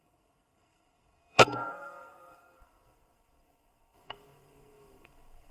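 A single shot from an Air Arms S510 .177 sub-12 ft/lb pre-charged pneumatic air rifle about one and a half seconds in: a sharp crack with a metallic ring that fades over about a second. Quieter mechanical clicks and a short steady hum follow a few seconds later.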